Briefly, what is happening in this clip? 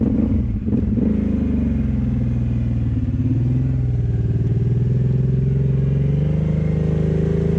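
Kawasaki Brute Force 750 ATV's V-twin engine running under throttle as the quad wades through deep water. Its pitch rises and falls with the throttle.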